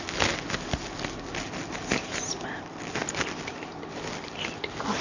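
Crisp gold tissue sari fabric rustling and crinkling as it is bunched and shaken out by hand, an irregular run of small crackles and clicks.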